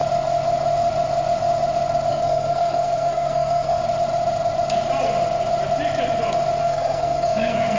Geležinkelio g., Vilnius, Lithuania - LED information board hum
Resonant hum of an LED board in a subterranean passage underneath Vilnius train station. Recorded from a point-blank distance with ZOOM H5.
Vilniaus apskritis, Lietuva, 30 January